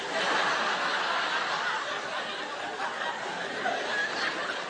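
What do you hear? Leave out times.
Audience laughing at a stand-up joke.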